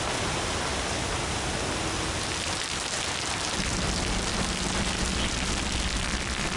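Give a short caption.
Rain falling and dripping on rock: a steady hiss.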